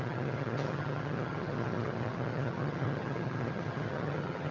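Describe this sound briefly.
Steady low hum over an even background hiss.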